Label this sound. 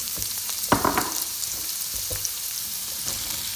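frying vegetables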